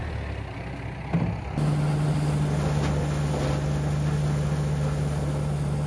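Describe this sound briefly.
Teagle Tomahawk 9500 straw blower running behind a tractor, its fan throwing chopped straw: a loud, steady mechanical hum under a rushing hiss.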